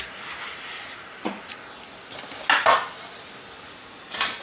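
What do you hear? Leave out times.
A metal spoon scraping and clinking against an earthenware mortar and a stainless steel bowl as pounded herb paste is scooped out onto raw chicken. There are several short scrapes and knocks.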